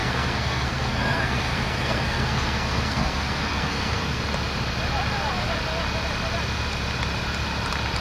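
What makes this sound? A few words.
background noise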